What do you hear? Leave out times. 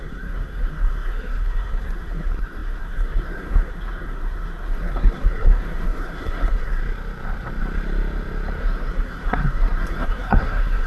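KTM Duke 390's single-cylinder engine running steadily as the bike is ridden off-road.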